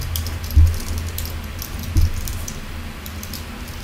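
Computer keyboard typing, faint scattered key clicks with two louder keystrokes about one and two seconds in, over a low steady hum.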